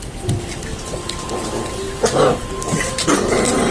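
A six-week-old Yorkiepoo puppy making short little vocal sounds, once about two seconds in and again in the last second.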